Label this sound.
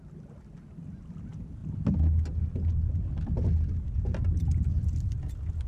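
boat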